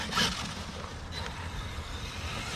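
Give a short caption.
RC monster truck running on a dirt track, its motor whining up in pitch as it revs.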